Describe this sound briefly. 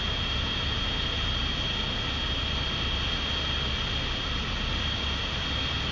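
Cabin noise of an Airbus H125 (AS350) single-turbine helicopter in cruise flight: a steady high turbine whine over the low rumble of the main rotor, unchanging throughout.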